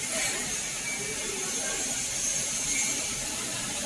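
Steady hum and hiss of factory machinery, with faint indistinct voices.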